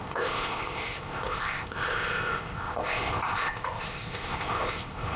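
Wooden spatula scraping marinade out of a metal pan into a stainless steel tray, with short metallic clinks that ring briefly. The clinks come singly at first, then several close together about three to four seconds in.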